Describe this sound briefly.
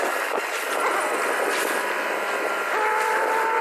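JCB telehandler's diesel engine running under load as it pushes a wheeled pontoon down a slipway into the water.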